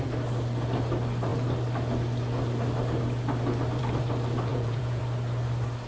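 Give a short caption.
Washing machine in its wash cycle.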